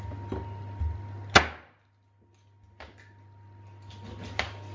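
Chef's knife cutting raw chicken thighs on a plastic cutting board: a few separate knocks of the blade and meat against the board, the loudest a sharp knock about one and a half seconds in. A steady low hum runs underneath.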